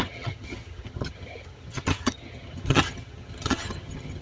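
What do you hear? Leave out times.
Kitchen knife slicing a squid tube into rings and knocking on a plastic cutting board: irregular sharp taps and clicks, several of them loud.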